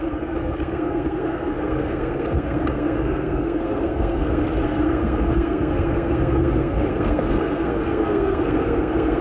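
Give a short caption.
Bicycle rolling over pavement.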